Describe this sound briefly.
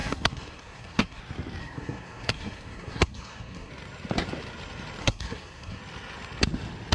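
Consumer fireworks going off.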